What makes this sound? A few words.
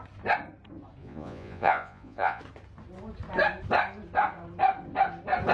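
dog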